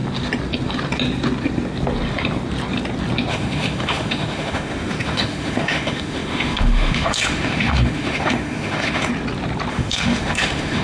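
Two people chewing bites of crispy fried fish sandwich: faint, scattered mouth clicks and soft crunches.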